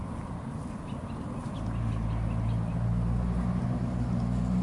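Egyptian geese and goslings giving short, scattered calls, with a steady low engine hum coming in about two seconds in and staying underneath.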